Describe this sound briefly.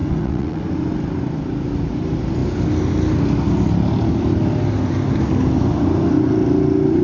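Street traffic: a motor vehicle engine running close by.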